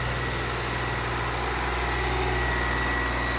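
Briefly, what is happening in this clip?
CIFA 306.7 stationary concrete pump's engine running steadily, with a constant high-pitched whine over a low hum.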